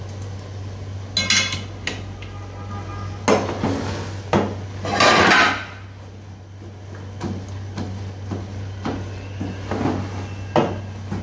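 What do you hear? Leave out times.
A metal utensil clanks and scrapes against an aluminium cooking pot in irregular knocks while cooked chana dal and chicken are stirred and mashed.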